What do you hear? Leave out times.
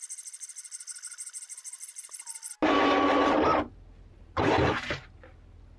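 Silhouette Cameo vinyl and paper cutter whirring in a fast, rhythmic high whine as it cuts a test sheet of printed stickers.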